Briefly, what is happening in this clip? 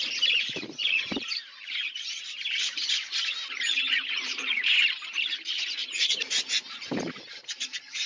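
A flock of budgerigars chattering nonstop: a dense mix of quick chirps, warbles and squawks. A few brief low thumps are heard here and there.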